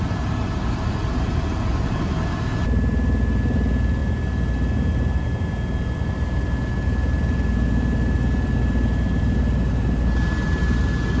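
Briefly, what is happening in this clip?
Helicopter cabin noise heard from inside: the steady drone of the engine and rotor with a thin, steady high whine over it.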